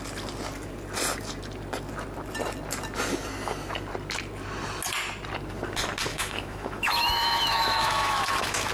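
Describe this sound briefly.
Crisp crunching as a bite of breaded, deep-fried ham and cheese cutlet (hamukatsu) is chewed.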